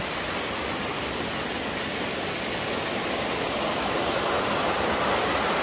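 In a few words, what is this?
stream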